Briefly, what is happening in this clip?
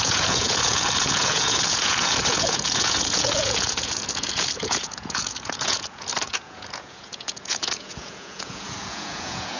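Scooter riding noise: wind buffeting the microphone and wheels rolling over pavement, with frequent clicks and knocks.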